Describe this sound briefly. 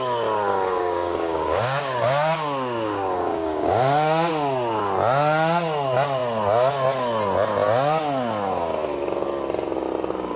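STIHL MS 250 two-stroke chainsaw revving up and down over and over.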